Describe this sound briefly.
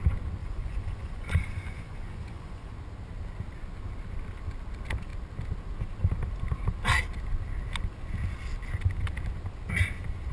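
Low wind rumble on a body-mounted action camera's microphone as a climber moves up granite, with scattered clicks and scuffs from hands, shoes and gear against the rock.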